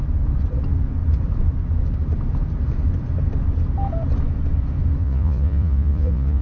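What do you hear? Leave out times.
Steady low rumble of a car driving slowly.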